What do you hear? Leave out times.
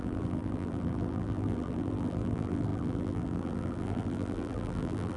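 Outboard motor on a small jon boat running steadily.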